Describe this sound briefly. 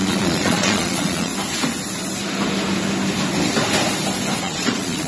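Automatic pre-made pouch packaging machinery running.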